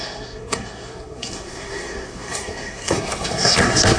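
Plastic radiator mounting clips and shroud being handled: a couple of faint clicks, then a cluster of sharper knocks and clatter near the end as the radiator is worked loose.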